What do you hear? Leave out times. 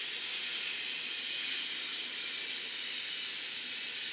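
Double-stack container train's well cars rolling past: a steady hiss of steel wheels on the rails.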